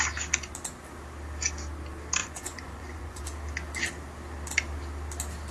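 Scattered light clicks and taps, irregular and a few each second, over a steady low hum.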